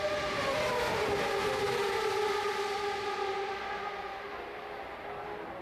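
A racing car's engine at high revs, its pitch sliding slowly down as it fades away, like a car passing and pulling away.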